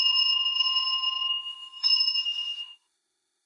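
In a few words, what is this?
bowl bell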